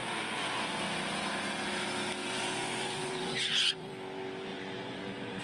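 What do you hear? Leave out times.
Turbocharged Fox-body Ford Mustang doing a drag-strip burnout: the engine is held at high revs while the rear tyres spin and squeal on the wet track.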